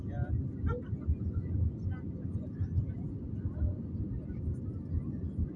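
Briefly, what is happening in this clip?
Steady low engine and airflow noise inside an airliner cabin on final approach. Scattered short voices and high-pitched vocal sounds come through over it.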